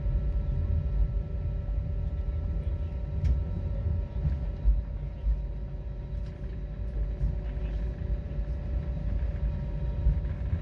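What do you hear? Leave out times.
Inside the cabin of a jet airliner taxiing after landing: a steady low rumble of the engines at idle and the wheels on the wet pavement, with a faint steady whine above it.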